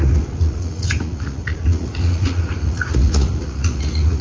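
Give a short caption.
A person chewing chicken liver and gizzard adobo, eaten by hand, with many small scattered mouth clicks and taps throughout.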